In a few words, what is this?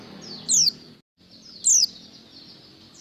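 white-eye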